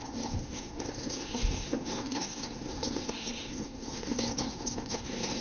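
Water from a kitchen tap splashing over a plastic range-hood blower wheel and into a stainless-steel sink as the degreaser and loosened grease are rinsed off, with a sharp knock near the end.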